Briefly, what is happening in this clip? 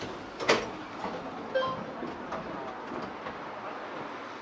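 On-board sound of a Tosaden Kōtsū 700-series tram: a steady rumble of the car.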